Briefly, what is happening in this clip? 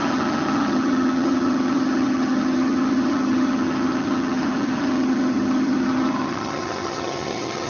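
CNC milling machine finish-cutting the blades of a metal impeller with an end mill: steady spindle whine and cutting noise.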